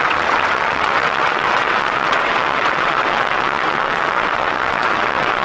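A large crowd applauding, a dense, steady mass of clapping hands.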